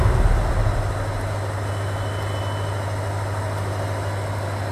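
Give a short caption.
Suzuki Gixxer's single-cylinder engine running with the choke pulled.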